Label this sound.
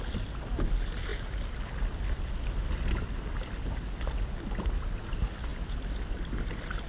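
kayak paddle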